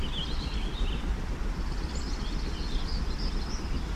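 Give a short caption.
A steady bed of white noise, heaviest in the low end.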